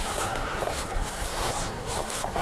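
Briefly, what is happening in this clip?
Dry slate pieces crunching and crackling, broken by fingers in the tray and chewed, in a run of irregular crisp clicks.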